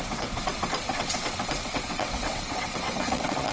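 Electric Eel Nano e-spinner's small electric motor running at a raised speed, its flyer and bobbin spinning with a faint steady hum and scattered light clicks.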